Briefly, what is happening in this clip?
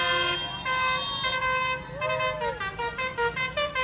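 Basuri telolet horn on a Tunggal Jaya Jetbus 3+ tour bus playing a tune.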